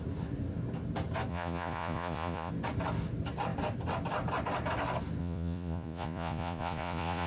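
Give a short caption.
Mechanical pencil lead scratching on paper in quick, short, firmly pressed strokes as eyebrow hairs are darkened. The strokes come in runs broken by brief pauses.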